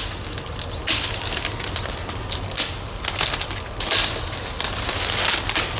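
Thin dry conifer twigs snapping as they are broken off a tree by hand for kindling: a string of sharp cracks, roughly one a second, with smaller crackling between them.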